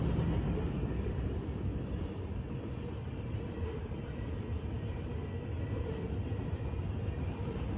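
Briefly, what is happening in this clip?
A freight train of steel-hauling coil cars and flatcars passing close by. Its wheels and cars make a steady rumble, with repeated clickety-clack as the wheels cross rail joints.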